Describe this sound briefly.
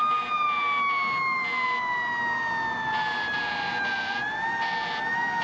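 Fire truck siren wailing.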